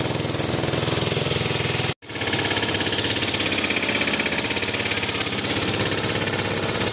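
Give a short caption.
Motor of a small tourist motorboat running steadily under way.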